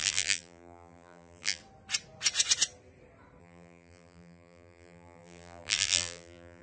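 Cucak jenggot (grey-cheeked bulbul) giving short bursts of harsh, rapid chattering notes, each about half a second long, about six bursts with pauses between them.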